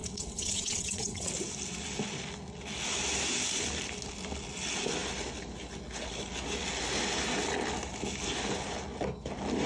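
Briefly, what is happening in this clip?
Soapy sponge being squeezed and worked with water in a sink.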